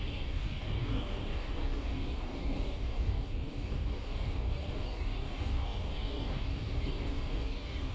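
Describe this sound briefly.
Wind rushing over the microphone of a moving bicycle, with a steady hum and hiss from the heavy bike's tyres rolling on the road.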